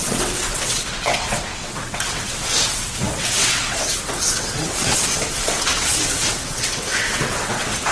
SCHOOL CLASSROOM AMBIENCE
COLLEGE CLASSROOM ENVIRONMENT
Students in class, whispering and writing. Chairs and backpack zippers are heard, the bell rings.
AMBIENTE AULA ESCUELA
Alumnos en clase, susurran y escriben. Se escuchan sillas y cremalleras de mochila, suena el timbre.
class, classroom, college, school, students, university